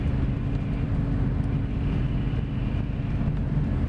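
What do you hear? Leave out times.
Scania coach's diesel engine droning steadily, with tyre and road noise, heard inside the cabin near the back of the bus.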